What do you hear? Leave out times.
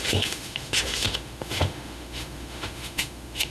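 Foil wrappers of Pokémon card booster packs crinkling as they are handled: first a run of short, sharp crackles.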